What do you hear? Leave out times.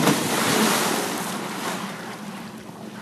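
A person jumping into a backyard swimming pool.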